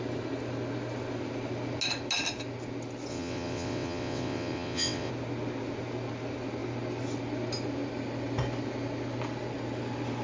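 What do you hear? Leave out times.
Kitchen utensils clinking a few times.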